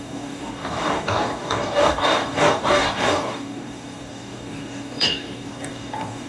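A run of quick, rough scraping strokes, about three a second, lasting a couple of seconds. About two seconds later comes one sharp clink with a brief ring, then a faint click.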